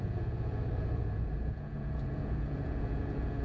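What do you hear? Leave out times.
Ford Focus RS engine under hard acceleration, heard from inside the cabin. The revs climb steadily and drop back sharply at each of several gear changes.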